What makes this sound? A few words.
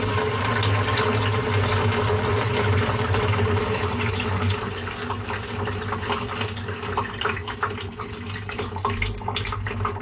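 water tap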